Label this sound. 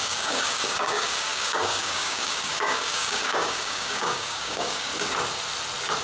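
frying food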